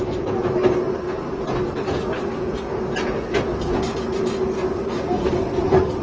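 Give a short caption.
Narrow-gauge railway carriage running along the track, heard from on board. There is a steady running noise with a steady hum, and irregular clicks and knocks from the wheels over the rail joints.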